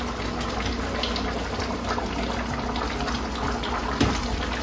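Kare-kare peanut sauce simmering in a frying pan on a gas burner, a steady bubbling hiss. About four seconds in there is a short knock as eggplant pieces are tipped from a plastic bowl into the pan.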